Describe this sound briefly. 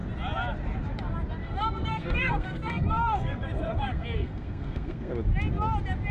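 Players and spectators shouting and calling out.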